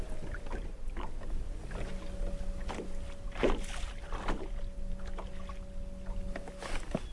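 A bass boat's bow-mounted electric trolling motor humming steadily, coming on about one and a half seconds in and cutting off near the end. Under it are a low wind rumble on the microphone and water lapping against the hull.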